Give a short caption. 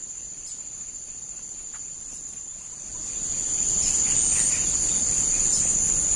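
A steady, high-pitched insect drone of crickets or cicadas.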